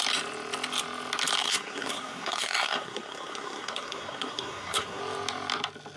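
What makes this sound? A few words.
mini washing machine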